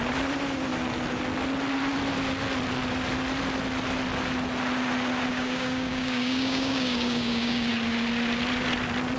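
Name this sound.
quadcopter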